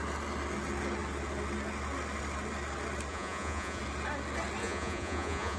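Jeweler's gas torch burning with a steady rushing hiss as its blue flame heats a lump of 22k gold on a charcoal block.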